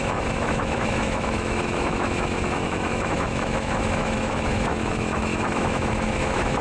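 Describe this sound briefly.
Motorcycle engine running while riding in third gear, its pitch slowly rising and falling with speed, over steady wind and road noise.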